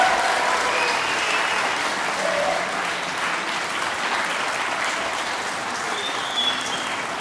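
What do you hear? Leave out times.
Concert-hall audience applauding.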